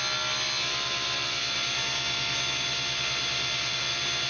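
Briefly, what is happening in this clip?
Table saw running with its blade cutting up through a wooden board.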